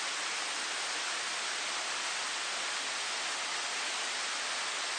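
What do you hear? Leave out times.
Steady rush of moving water in a koi tank, even and unbroken.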